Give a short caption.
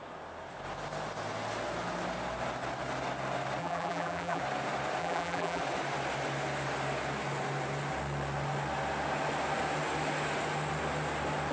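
A JR Central diesel railcar pulling out.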